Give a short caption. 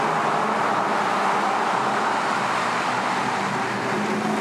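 Steady freeway traffic noise.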